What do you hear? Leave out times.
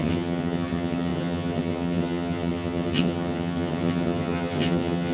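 Narrow-gauge Rhaetian Railway electric train running along the track, a steady rumble of wheels on rail with a low hum underneath. Sharp clicks now and then as the wheels pass rail joints.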